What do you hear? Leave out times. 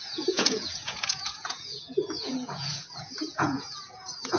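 Domestic pigeons cooing, repeated low warbling coos, with sharp clicks and short high chirps over them.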